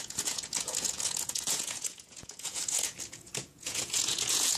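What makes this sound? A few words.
plastic packaging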